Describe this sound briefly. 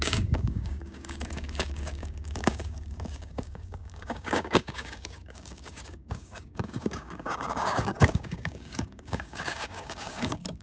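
Trading-card pack wrappers being torn open and crinkled, with cards and packaging handled, giving an irregular run of rips, crinkles and small clicks.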